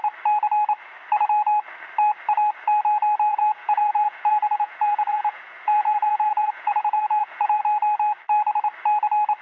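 Morse code: a single steady tone keyed on and off in short and long elements, over a band-limited hiss like radio receiver audio.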